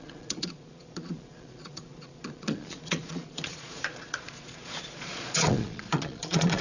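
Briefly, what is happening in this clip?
Irregular clicks and taps of plastic parts of a Prusa XL 3D printer's extruder being handled and fitted back together, with a small Torx screwdriver, over a steady low hum.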